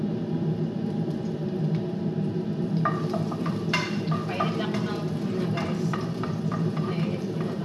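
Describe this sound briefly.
Chopped garlic sizzling in oil in a pan while a spatula stirs and scrapes it against the pan.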